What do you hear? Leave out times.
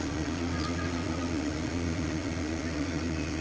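Fishing boat's engine running steadily: an even drone with one constant hum that does not change.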